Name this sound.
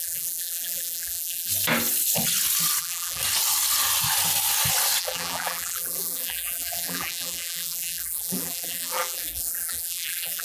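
tap water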